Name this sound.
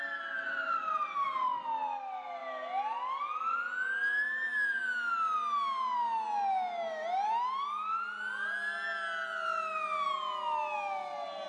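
siren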